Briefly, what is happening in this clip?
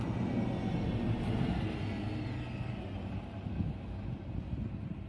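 Solaris Urbino 18 articulated city bus passing close by and pulling away, its engine running and tyres on the road.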